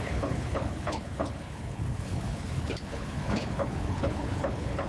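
Busy street-market ambience: a steady low rumble of traffic with scattered sharp clicks and clinks.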